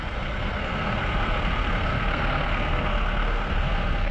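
Steady engine and road noise of a jeep on the move, heard from on board, with a low rumble under a rushing hiss; it cuts off abruptly near the end.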